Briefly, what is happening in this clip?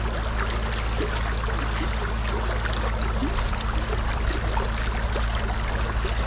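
River Tay flowing steadily, an even wash of running water with a few faint ticks.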